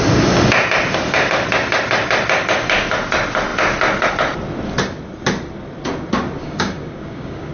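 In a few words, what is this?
knocking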